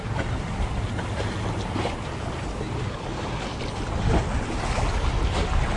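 Wind buffeting the microphone over the wash of open water, with a few faint irregular ticks. It grows a little louder in the last couple of seconds.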